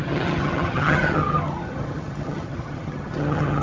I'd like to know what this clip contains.
Soundscapes > Indoors
AMBIENCE INTERIOR WIND NOISE WINDOW
Wind coming through a small gap in the window at night Recorder: Zoom F8 Microphones: Sennheiser 8050-8030 MS setup in a Cinela Zephyx suspension.
ambience, ambient, blow, field-recording, gasps, interior, storm, wind, window